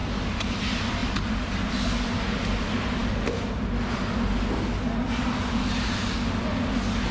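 Steady low machine hum, like a running engine, with a few faint sharp clicks over it.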